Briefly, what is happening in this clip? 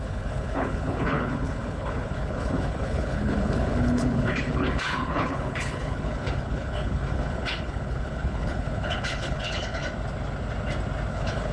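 Diesel semi tractor running at low speed as it moves a loaded lowboy equipment trailer.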